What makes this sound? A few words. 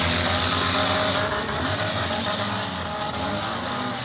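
race car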